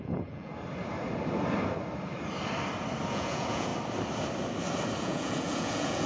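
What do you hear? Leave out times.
Jet airliner's twin engines at takeoff thrust.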